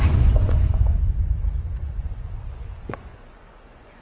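A deep boom with a long rumbling fade, swelling in just before and dying away over about three seconds, with a sharp click a little after three seconds in.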